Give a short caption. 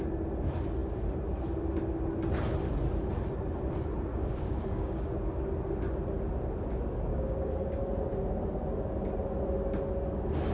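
Scania K280UD double-decker bus heard from inside the lower deck on the move.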